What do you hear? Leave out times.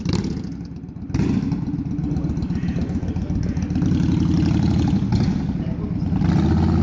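1998 Honda VT1100 C3 Shadow Aero's V-twin engine running loudly through short, wrapped Hard Krome exhaust pipes, first at a standstill.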